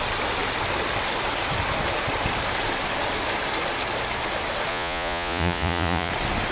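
Ocoee River water running over rocks in shallow rapids: a steady rushing hiss, with a few low wind gusts on the microphone about five and a half seconds in.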